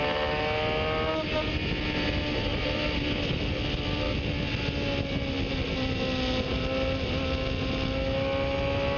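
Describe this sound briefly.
1965 Brabham BT15 historic Formula 3 car's 1-litre four-cylinder racing engine at high revs, heard onboard.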